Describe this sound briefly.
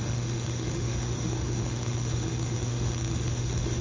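Mr. Heater Big Maxx MHU50 gas unit heater running, its blower giving a steady low hum.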